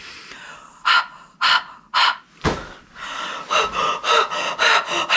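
A woman's breathy huffs and pants, the /h/ sound of letter H: a few spaced huffs, then a quicker run of panting from about two and a half seconds in.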